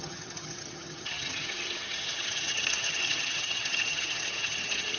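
Mung dal with Malabar spinach stalks coming to the boil in a kadai: a steady bubbling and sizzling hiss, which grows brighter a little over a second in.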